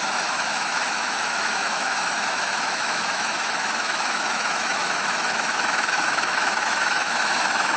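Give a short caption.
Eurocopter EC145 helicopter's twin turbine engines running on the ground with the main rotor turning slowly.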